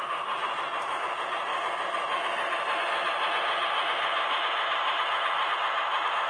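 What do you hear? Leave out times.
Model C62 steam locomotive with a DCC sound decoder running past with its passenger cars, a dense clattering rattle of the train on the track.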